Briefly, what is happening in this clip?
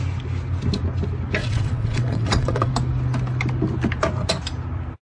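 Metal hand tools clicking and clinking against fittings in an engine bay, over a steady low hum; the sound is sped up.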